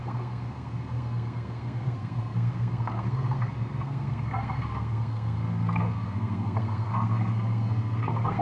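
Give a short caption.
Water lapping and gurgling against the plastic hull of a sit-on-top kayak.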